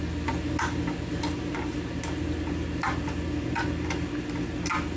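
Pink slime being pressed and worked by a child's fingers, making irregular sharp clicks and pops, the loudest about a second in, near the middle and near the end, over a steady low hum.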